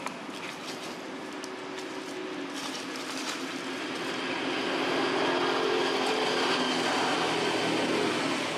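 A passing motor vehicle: a steady engine sound swells to its loudest about two-thirds of the way in, then fades.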